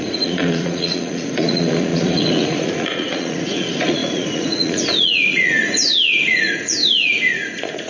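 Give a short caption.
Male northern cardinal singing: three phrases, each of three loud, clear whistles slurring steeply downward.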